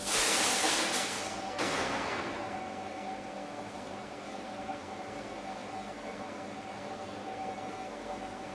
cafeteria of the german federal archives berlin-lichterfelde, lulled by the sound of refrigerators, kitchen staff preparing lunch
the city, the country & me: november 11, 2015